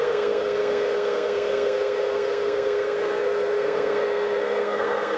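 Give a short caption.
Philips immersion blender running in a plastic jug, whipping garlic, salt and vegetable oil into a white emulsion.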